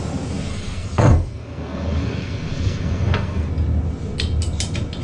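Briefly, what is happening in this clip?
Steel workholding tooling, a vise on its leveling adapter, being handled.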